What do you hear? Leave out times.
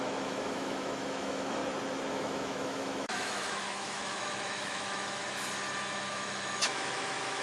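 Large industrial lathe running as it turns a heavy steel cylinder: a steady machine hum with a constant tone.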